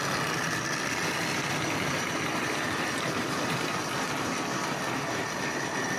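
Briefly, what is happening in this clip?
Tri-ang OO-gauge model train running along the track.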